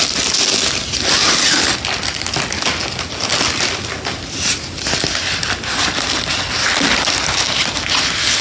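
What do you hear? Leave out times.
Plastic wrapping crinkling and a rolled canvas and its paper backing sheet rustling as they are unwrapped, unrolled and smoothed by hand. The rustling is faint and uneven, with a few sharper crackles.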